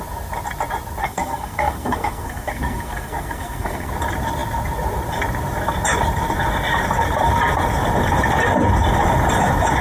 Fence, Yeatman, Missouri, USA - Chain Link Fence
Contact mic attached to a chain link fence on concrete platform from abandoned gravel dredging operation overlooking Meramec River. Wind is blowing through the fence and branches of trees and other plants growing through the fence.
Missouri, United States of America, 31 October